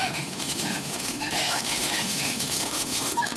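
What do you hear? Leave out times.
Aluminium foil crinkling and rustling as it is folded and wrapped by hand, a dense run of small crackles.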